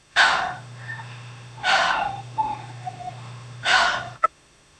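A woman breathing hard from exertion during a strenuous glute exercise: three short, faint breathy exhales about two seconds apart, with a small click near the end.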